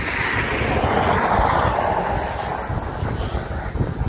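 Wind blowing across the microphone, rumbling low, with a gust that swells about a second in and eases off again.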